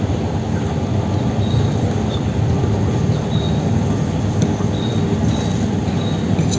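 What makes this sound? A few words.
cricket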